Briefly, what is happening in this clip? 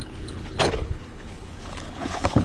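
Rummaging through trash in a metal dumpster: irregular knocks and clunks of items being moved, with rustling of plastic bags.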